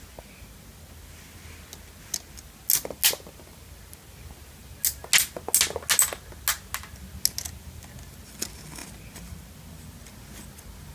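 Sharp plastic clicks of a Lego Bionicle stud blaster firing round studs: two clicks about two and a half seconds in, then a quick run of clicks from about four and a half to six and a half seconds in, and a few fainter ones after.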